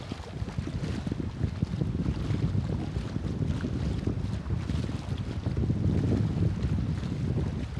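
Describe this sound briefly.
Wind rumbling on the microphone over rushing, splashing water, heard aboard a small watercraft moving over shallow sea. The rumble swells and eases without stopping.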